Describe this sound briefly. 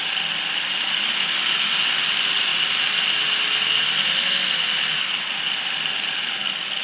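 Motor-driven PVC model V6 engine running, its fan and belt pulleys spinning with a steady whirring whine.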